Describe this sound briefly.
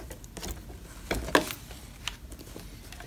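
Small, scattered clicks and rustles as metal ring-snap parts and a nylon webbing strap are handled and fitted onto the die of a hand snap press. There are about half a dozen light knocks.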